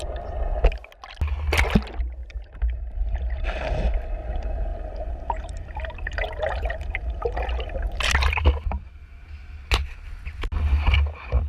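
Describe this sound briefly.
Sport-fishing boat under way: a steady low rumble with the wake sloshing and splashing at the stern, broken by many sudden loud splashes.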